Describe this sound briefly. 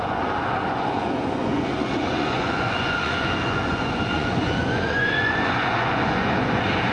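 Aeroplane engines running loud and steady.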